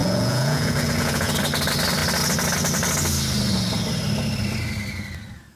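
Car engine revving loudly, with a high whistle that climbs to a peak about two and a half seconds in and then falls away, and a run of sharp crackles in the middle; the sound cuts off suddenly near the end.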